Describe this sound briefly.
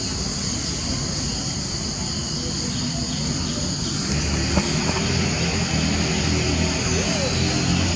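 Steady high-pitched insect chorus droning in the background, over a low rumble.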